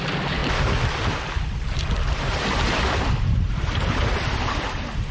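Wind buffeting the microphone: a low rumble that rises and falls, with a steady rushing over it.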